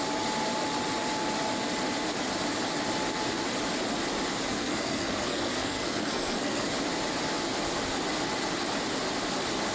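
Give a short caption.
WashTec SoftCare 2 Pro car wash dryer blowers running at the drying stage: a loud, steady rush of air with a steady whine, as the top dryer nozzle passes over the car.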